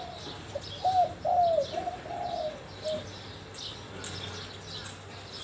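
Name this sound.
dove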